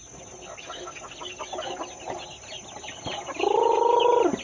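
Village chickens: chicks peeping over and over in short, high, falling notes, and about three-quarters of the way through one chicken gives a loud, drawn-out call lasting about a second.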